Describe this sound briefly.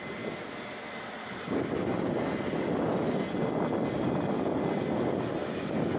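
Electric locomotives running at a station: a steady mechanical hum with a faint high whine.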